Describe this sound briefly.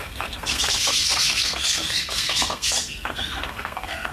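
A flock of fifteen-day-old chicks peeping and cheeping continuously while they peck at feed.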